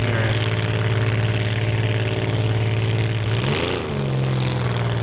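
Demolition derby compact car's engine running at high, steady revs, with a quick rise and fall in pitch about three and a half seconds in, then holding at a slightly higher pitch.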